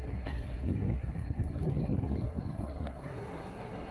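Footsteps on a paved walking path: an irregular series of soft knocks over a steady low rumble.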